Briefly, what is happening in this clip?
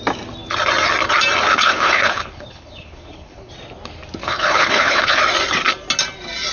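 Metal ladle scraping and stirring thick red paste and oil against the bottom of an aluminium pot. It comes in three bouts.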